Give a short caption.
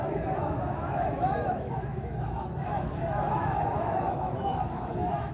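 A large marching crowd's voices, many people shouting and calling out together in a continuous din.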